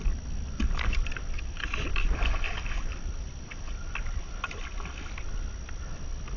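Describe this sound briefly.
Water splashing and sloshing against a plastic sit-on fishing kayak, with scattered knocks and clatters on the hull.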